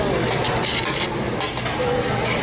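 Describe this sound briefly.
Steak and chicken sizzling on a flat steel teppanyaki griddle, a steady frying hiss.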